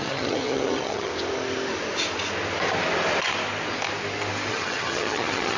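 Steady low hum of a running engine, with a few short sharp clicks in the second half.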